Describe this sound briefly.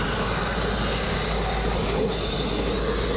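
Grit-blasting nozzle with a steady, loud rush of compressed air and abrasive striking a steel truck chassis frame, stripping blue paint and rust.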